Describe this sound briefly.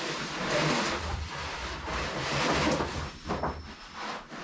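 Scrapes, knocks and sliding noises of someone moving about in a small hard-walled room.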